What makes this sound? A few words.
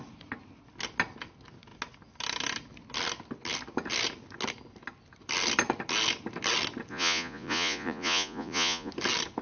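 ratchet wrench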